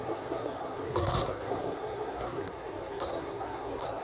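Handling noise from an iPad and its cardboard box on a desk: a soft knock about a second in, then a few light clicks and taps, over a steady low room hiss.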